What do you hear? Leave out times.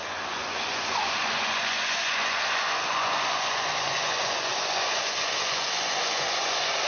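Lockheed C-130H-30 Hercules landing and rolling down the runway.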